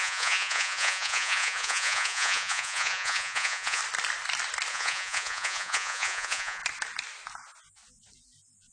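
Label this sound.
applause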